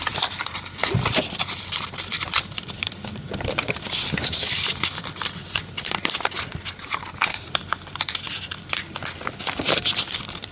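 A small square of paper being folded by hand as its corners are brought in and creased: repeated sharp crackles of the paper, with longer hissing rubs about four and a half seconds in and near the end as fingers press the folds flat.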